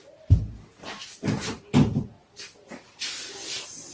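Handling noise as a Swiffer mop is taken down: a low thump about half a second in, a few lighter knocks, then a faint scraping near the end.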